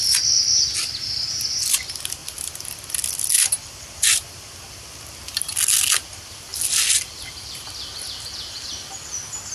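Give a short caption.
Dry reshteh noodles snapped by hand over a pot: a string of sharp cracks, some single and some in quick pairs, over a high chirping in the background.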